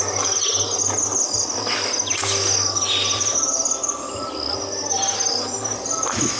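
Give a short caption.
Insects chirping in the grass.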